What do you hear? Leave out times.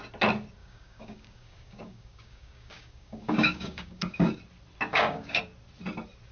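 Ryobi table saw blade coasting down after being switched off.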